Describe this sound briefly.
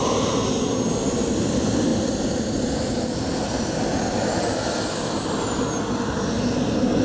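Miniature gas turbines of large-scale radio-controlled L-39 Albatros jet models running with a steady loud whine.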